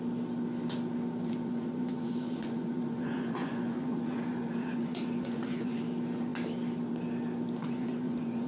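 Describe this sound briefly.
Five or so sharp, scattered slaps and clicks of hands striking each other during fast ASL signing, over a steady electrical hum.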